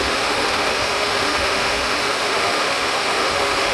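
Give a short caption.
Countertop electric blender running steadily at full speed, blending mangoes and coconut milk into a smooth mixture.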